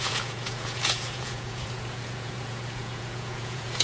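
A small fabric drawstring pouch rustling as it is handled and pulled open by hand: a couple of brief rustles in the first second, over a steady low hum.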